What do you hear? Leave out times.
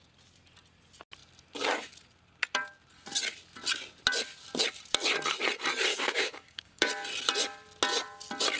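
Metal spoon and spatula scraping and stirring rice in an aluminium wok and scooping it into a pot.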